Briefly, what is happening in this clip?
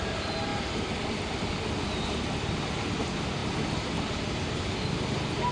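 Steady rushing of water churned by a swimming pool's underwater bubbler jets, mixed with a child's swimming splashes.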